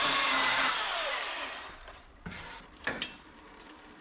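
Battery-powered electric chainsaw cutting into a wooden block at full speed. After about a second the trigger is let go and the motor winds down with a falling whine. A couple of light knocks follow.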